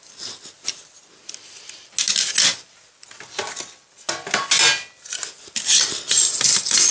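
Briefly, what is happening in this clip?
Circuit boards and tools handled on a workbench: irregular rubbing and scraping, with a few sharp clicks and knocks.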